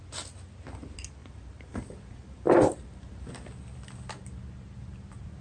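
Footsteps crunching over rubble and debris on a basement floor, as faint scattered clicks and crunches, with one loud short thump about two and a half seconds in.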